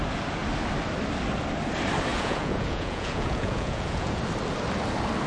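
Ocean surf breaking and washing around the shallows, with wind buffeting the microphone. One wash swells louder about one and a half seconds in.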